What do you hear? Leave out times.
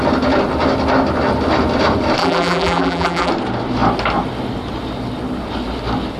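Ride noise inside a Poma TCD8 detachable gondola cabin running past a pylon: rapid clacking and rattling as the cabin's grip runs over the pylon's sheave rollers.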